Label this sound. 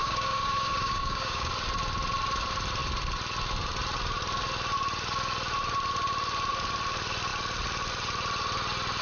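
cultivator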